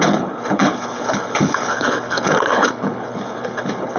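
A dog scrambling after a plastic wiffle ball: a scatter of light patters and sharp clicks from paws and the ball knocking about, the loudest cluster about two and a half seconds in.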